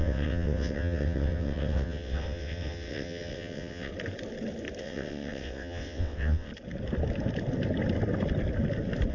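Underwater sound heard through a dive camera's housing: a steady low bubbling rumble of water and divers' bubbles, with scattered faint clicks, easing briefly about two-thirds of the way through.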